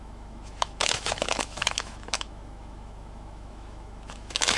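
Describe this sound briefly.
Plastic candy pouches crinkling and crackling as they are handled, in several short bursts of sharp crackles.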